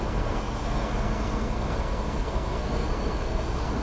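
Semi truck's diesel engine and road noise, a steady low drone while cruising at highway speed.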